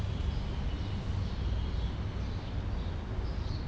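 Outdoor background sound: a steady low rumble with a few faint, thin, high chirps.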